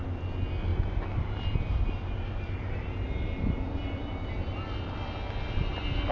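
ParkZone P-47 electric RC plane's motor and propeller whining overhead, the pitch dipping and climbing again about two and a half seconds in. Wind buffets the microphone with a low rumble underneath.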